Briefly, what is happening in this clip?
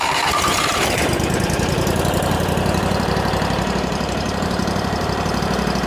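The wood chipper's Rato V-twin engine has just started.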